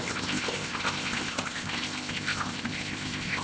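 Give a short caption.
Hot oil sizzling and bubbling steadily around a whole red snapper deep-frying in a pan.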